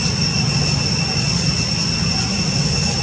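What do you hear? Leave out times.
Insects droning steadily at a high, even pitch over a continuous low rumble.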